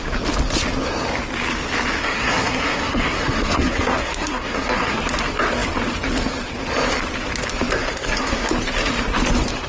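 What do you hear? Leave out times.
Mountain bike riding over a rooty dirt singletrack: a steady rush of tyre and wind noise with frequent knocks and rattles as the bike hits roots.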